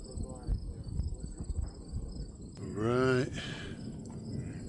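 Insects trilling steadily at a high pitch in the grass, over a low fluctuating rumble. About three seconds in, a man makes one short voiced sound, the loudest thing here.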